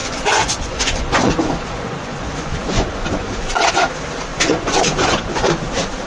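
Sharp knocks and clicks of a homemade PVC-sheet drawer unit being handled, with the loudest clatter about three and a half seconds in as small toggle switches are tipped from a plastic bag into the empty drawer.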